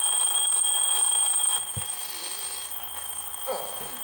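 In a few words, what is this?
alarm clock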